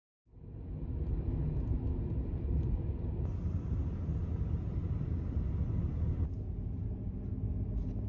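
Road and engine noise inside a Suzuki Hustler kei car's cabin while driving, a steady low rumble that starts about half a second in after a brief silence.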